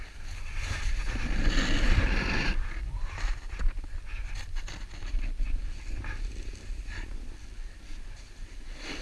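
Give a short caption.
Snowboard riding down a groomed slope, its edge scraping across packed snow in a series of turns.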